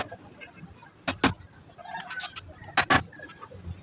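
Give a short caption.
Claw hammer striking the wooden crib frame: a couple of light taps.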